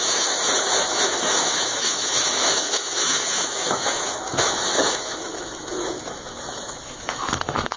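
Thin plastic shopping bag crinkling and rustling as it is gathered and tied in a knot; the rustling dies down about halfway through, and a few sharp clicks and knocks follow near the end.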